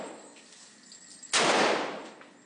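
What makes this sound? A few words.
revolver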